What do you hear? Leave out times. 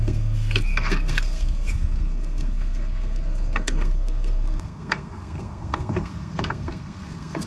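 Hand tools and metal parts clinking, knocking and scraping as a MerCruiser Alpha One stern drive is worked on for removal.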